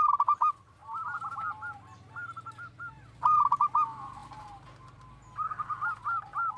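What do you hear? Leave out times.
Local Indonesian zebra dove (perkutut) singing in full, loud voice.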